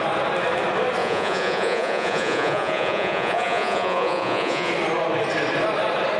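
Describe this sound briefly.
Many voices of a crowd chattering in a large hall, with a basketball bouncing on the hardwood court.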